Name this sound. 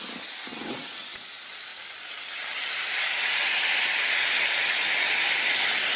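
frying pan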